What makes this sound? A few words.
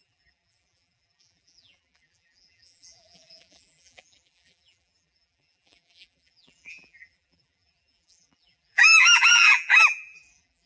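rooster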